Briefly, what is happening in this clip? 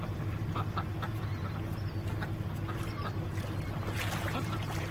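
Johnson 20 hp two-cylinder two-stroke outboard idling steadily, with a low, even hum and water stirring around its leg.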